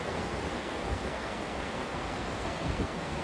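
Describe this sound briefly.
Steady wind rushing and buffeting the microphone, an even noise with rough low rumbling.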